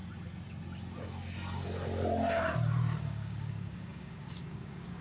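A motor vehicle passing by, its engine sound swelling to a peak about two and a half seconds in and then fading away.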